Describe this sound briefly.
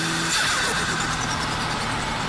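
Subaru WRX turbocharged flat-four engine pulling hard through the gears, its revs climbing and dropping at each of several shifts. Each lift brings a brief burst of turbo flutter.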